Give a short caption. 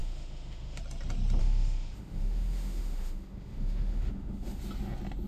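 A vehicle towing a boat trailer slowly over a bumpy dirt road, heard as a deep rumble. The rumble swells and drops in several heavy surges.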